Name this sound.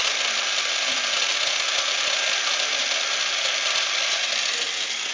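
electric motor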